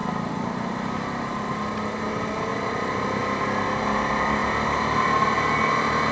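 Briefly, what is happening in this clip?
Yamaha Grizzly 550 ATV's single-cylinder four-stroke engine running under way.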